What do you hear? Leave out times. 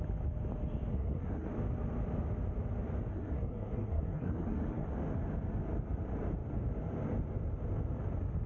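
TVS Apache RR 310 motorcycle on the move: the engine running steadily under wind rush on the camera microphone.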